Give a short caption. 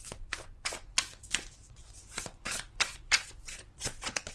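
A deck of tarot cards being shuffled by hand.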